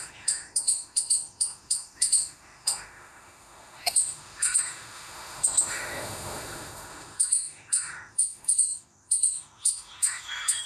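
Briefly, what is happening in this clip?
Palm squirrel calling.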